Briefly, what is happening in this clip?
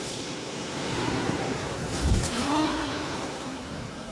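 Surf washing on the beach.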